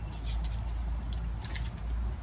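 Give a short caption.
Dog nosing through dry fallen leaves.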